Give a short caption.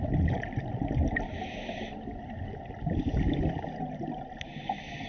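Scuba diver breathing through a regulator underwater: loud bubbling bursts of exhaled air.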